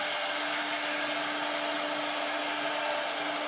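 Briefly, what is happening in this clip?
1325 CNC router's spindle running while its bit engraves lettering into a board: a loud, steady whirring hiss.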